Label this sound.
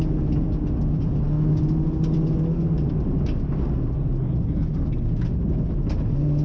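car engine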